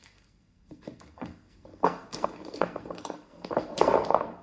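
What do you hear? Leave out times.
Hands rummaging among gel polish bottles and packaging on a desk: scattered clicks, knocks and rustling.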